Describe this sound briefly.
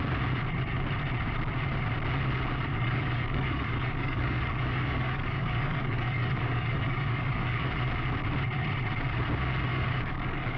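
Engine of a small open-cockpit dirt-track race car running at a steady, unchanging pitch, heard from on board.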